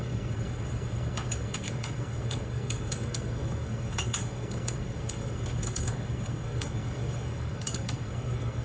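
Small metal parts and hardware clicking and tapping irregularly as they are handled and fitted during reassembly of a small motorcycle engine's carburetor and intake, over a steady low hum.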